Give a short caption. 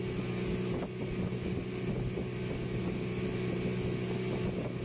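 Passenger speedboat's engine running steadily at cruising speed, a constant drone, with wind and water rushing past the open sides of the boat.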